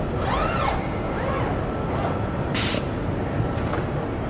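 Car assembly line with industrial robots at work: servo drives whine up and down in pitch over a steady factory din. A loud hiss of compressed air is released near the middle, with a shorter one a second later.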